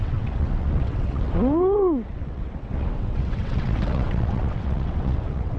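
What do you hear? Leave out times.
Wind buffeting the microphone as a steady low rumble.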